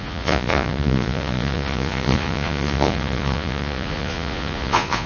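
Sharp clicks and taps from a circuit board and soldering iron being handled: two right at the start, two more just under half a second in, one fainter about two and a half seconds in and two near the end. A steady low hum runs underneath.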